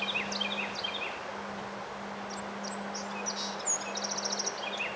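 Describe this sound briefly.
Strong wind rushing through bare trees as a steady noise, with a songbird singing over it: a phrase of quick repeated high notes, a short high trill.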